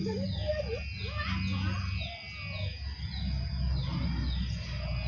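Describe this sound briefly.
Birds chirping outdoors.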